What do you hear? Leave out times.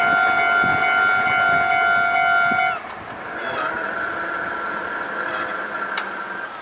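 Railway level-crossing warning bell ringing in a steady repeating pattern.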